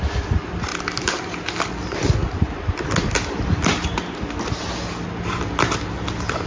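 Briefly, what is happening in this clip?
Hands unwrapping white foam packing wrap from a small cardboard box: soft rustling and crinkling with scattered sharp clicks.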